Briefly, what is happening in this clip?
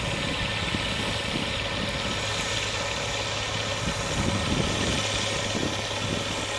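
Ursus 1614 Turbo tractor's six-cylinder turbo diesel engine running under load as it pulls a Fortschritt slurry tanker across a field, growing steadily louder as it comes closer.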